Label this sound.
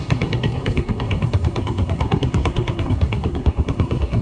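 boat engine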